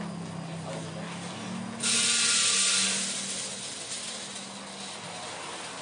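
Green Arabica coffee beans poured from a plastic bag into the metal hopper of a drum coffee roaster: a sudden loud rushing rattle about one and a half seconds in that fades over the next few seconds, over a steady low hum.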